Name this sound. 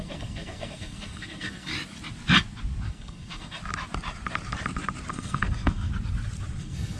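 dog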